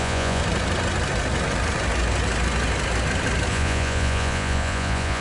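Wuling Cortez engine idling steadily, heard up close in the open engine bay.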